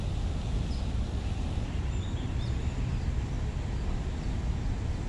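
Wind buffeting the microphone outdoors, a steady low rumble, with a few faint high bird chirps about one to two seconds in.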